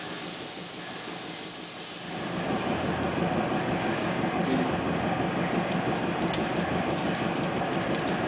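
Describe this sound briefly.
Steady rushing hiss of air, the kind heard in an automotive paint booth.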